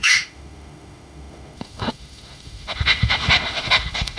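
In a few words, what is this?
dog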